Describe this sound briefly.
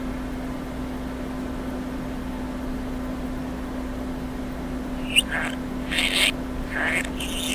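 Budgerigar chatter played backwards over a steady low hum.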